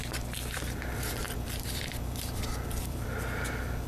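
Light rustling and scattered small clicks as a paper roll of stickers is handled and turned in the hands.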